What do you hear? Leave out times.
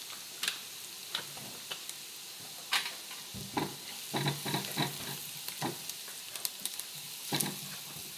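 Onion, ginger and garlic frying with a steady sizzle in a frying pan on a gas hob.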